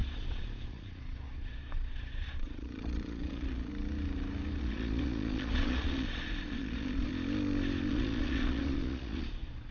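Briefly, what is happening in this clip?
Yamaha Raptor 250 quad's single-cylinder four-stroke engine under race throttle, its pitch rising and falling as the rider accelerates and backs off.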